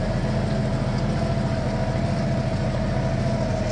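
Compact diesel tractor engine running at a steady speed.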